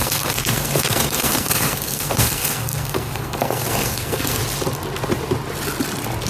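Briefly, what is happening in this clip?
Crinkling and crackling of a large cardboard gift box's clear plastic window as a child handles and moves it, with scattered clicks and knocks.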